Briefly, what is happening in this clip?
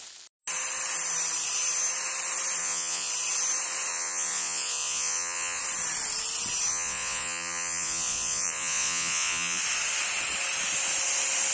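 Angle grinder fitted with a chain carving disc running and shaving wood, a steady motor whine whose pitch wavers slightly as the cutter bites.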